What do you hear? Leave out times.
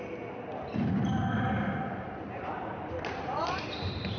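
Badminton singles rally on a wooden indoor court: shoe squeaks and footfalls, with sharp racket strikes on the shuttlecock, echoing in the hall.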